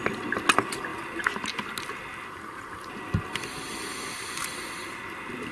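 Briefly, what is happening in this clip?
Scuba diver's regulator breathing, heard underwater.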